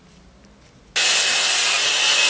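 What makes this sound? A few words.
band saw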